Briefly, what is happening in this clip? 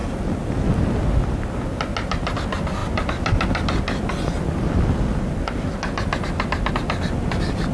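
Chalk tapping on a blackboard as dashed lines are drawn.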